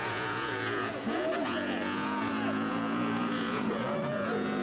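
Hill-climb dirt bike engine revving hard under full throttle up a steep loose slope. Its pitch rises and falls over and over, with a brief drop about a second in.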